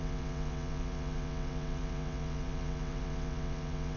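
Steady electrical mains hum on the recording: an unchanging buzz with a strong bottom note and many evenly spaced overtones, over faint hiss.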